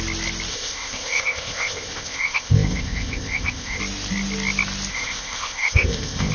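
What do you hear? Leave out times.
Frog chorus.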